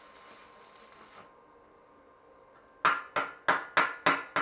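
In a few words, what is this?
hammer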